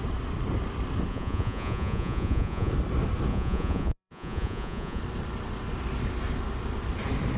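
Wind buffeting the microphone of a moving two-wheeler, with the vehicle's road and engine noise underneath. The sound cuts out for a moment about four seconds in.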